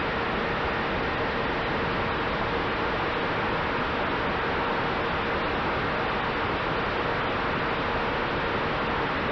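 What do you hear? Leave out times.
Loud, steady hiss with a few faint, unchanging hum tones beneath it, heard through the FPV plane's onboard audio. It does not change as the plane banks and rolls.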